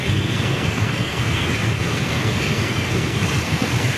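Motor traffic driving through a flooded street: a steady low rumble of engines, with water washing around the wheels.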